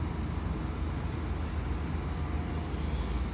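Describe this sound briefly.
Diesel engines of SANY hydraulic excavators running under load with a low, steady rumble that swells and eases as the booms work.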